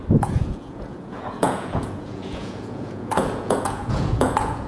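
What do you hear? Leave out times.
Table tennis ball clicking off the paddles and the table.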